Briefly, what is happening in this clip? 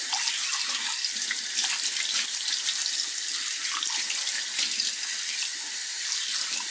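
Kitchen faucet running into a stainless steel sink, the stream splashing off a ceramic bowl being rinsed by hand. A steady rush of water with small splashes and clicks throughout.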